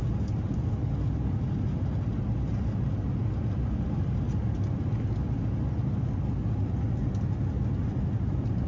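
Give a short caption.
Steady, loud low rumble inside the cabin of an Airbus A350-1000 climbing out after takeoff: its Rolls-Royce Trent XWB-97 engines at climb thrust mixed with airflow noise, unchanging throughout.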